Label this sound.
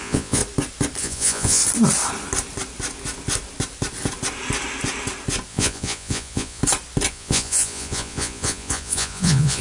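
painting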